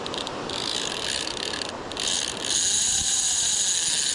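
Large conventional fishing reel's drag buzzing and clicking steadily as a hooked shark pulls line off. It dips briefly about two seconds in, then comes back louder.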